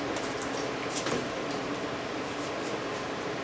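A practice broadsword striking a stand-up training dummy, over steady room noise: a dull knock about a second in and a sharper, louder knock at the end.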